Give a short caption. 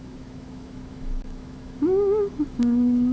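A woman humming with her mouth closed while she waits.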